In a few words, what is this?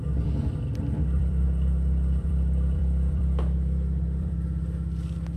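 dishwasher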